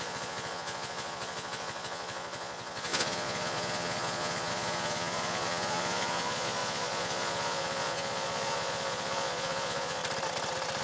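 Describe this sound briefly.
Small engine of a miniature-railway speeder running as it rides along the track.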